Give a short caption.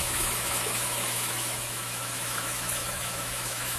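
Old Craftsman King-Seeley bench drill press running: a steady low electric-motor hum under a constant whirring rush from the belts and pulleys. The owner is trying to trace what causes this noise.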